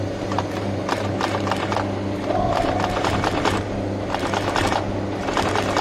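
Industrial single-needle sewing machine stitching leather upholstery in four short runs of rapid needle strokes, stopping briefly between runs.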